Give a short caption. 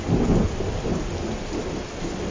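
Steady rain falling.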